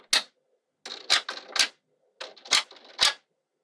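Small magnetic balls snapping onto a grid of magnetic balls with sharp clicks and short rattles: a single click, then two quick clusters of clicks about a second apart.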